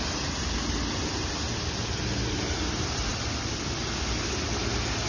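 Water from a tall single-jet fountain falling back and splashing into its pond: a steady rushing hiss with a low rumble underneath.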